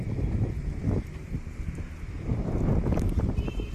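Wind buffeting the microphone, a loud uneven low rumble that swells and drops in gusts.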